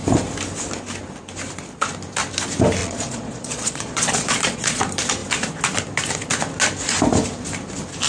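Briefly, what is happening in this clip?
A deck of tarot cards being shuffled by hand: a long run of irregular short clicks and slaps of card against card.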